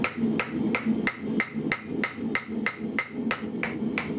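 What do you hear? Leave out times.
Hand hammer striking hot steel on the horn of an anvil, shaping the ring of a hand-forged bottle opener.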